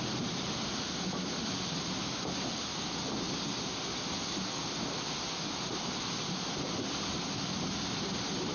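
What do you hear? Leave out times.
Steady hiss of steam drifting around the carriages of a steam-hauled train as it pulls slowly out of the station.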